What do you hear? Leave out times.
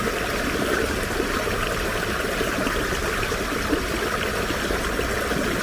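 Steady trickling of water in a rice-paddy field.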